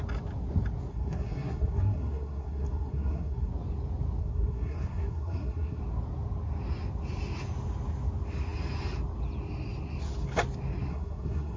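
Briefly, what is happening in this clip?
A cat pawing and sniffing at loose dirt, giving faint scattered scratches and clicks over a steady low outdoor rumble, with brief higher calls here and there.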